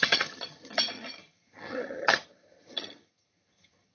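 Metal chair-leg tubes clinking and knocking against each other as they are handled and pushed together, with several sharp knocks spread through the moment.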